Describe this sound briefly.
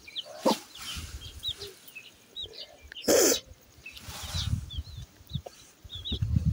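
Chickens clucking and chirping in the background: many short high calls throughout.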